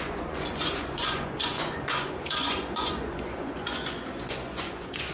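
Stainless-steel plates clinking and scraping during eating, in many short, irregular knocks and scrapes.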